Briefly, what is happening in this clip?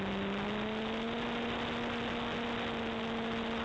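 Axi brushless electric motor and APC 10x5 propeller of an RC aerobatic plane, heard through the onboard camera's microphone under heavy wind rush.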